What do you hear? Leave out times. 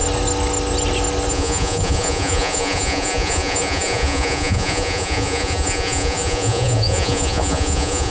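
Steady electrical mains hum in the audio feed over a low rumble, with a fast, faint high ticking, a few faint high chirps and a few sharp clicks.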